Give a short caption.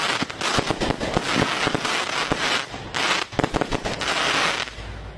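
A 100-shot 20 mm fireworks cake firing in rapid succession.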